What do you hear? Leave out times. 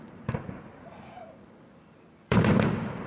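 Aerial firework shells bursting in the night sky. A quick cluster of bangs comes first.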